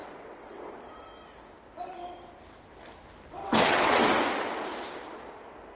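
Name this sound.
rifle volley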